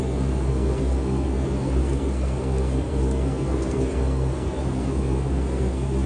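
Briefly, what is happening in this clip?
Airliner cabin noise during the landing roll just after touchdown: a loud, steady low rumble heard from inside the cabin.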